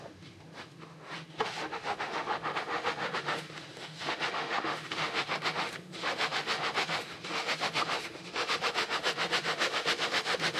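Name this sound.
soap lathering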